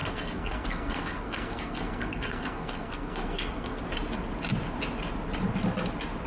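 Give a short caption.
Eating sounds: chewing crispy fried fish and rice, with scattered sharp clicks and scrapes of a metal fork and spoon against the plate and sauce dish.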